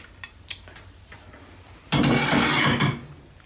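Handling noise from a phone camera being repositioned on a dining table: a few light clicks, then about a second of loud rubbing and knocking a little past halfway.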